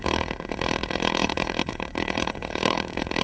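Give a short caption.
Passenger train in motion, heard from inside the carriage: a steady loud rumble with dense irregular rattling and clicking from the wheels and track.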